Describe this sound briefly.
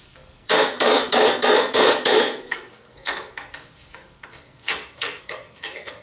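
A hammer striking a steel punch to drive the upper steering head bearing race out of a Kawasaki Vulcan's steering head tube, metal ringing on metal. Light scattered taps come first.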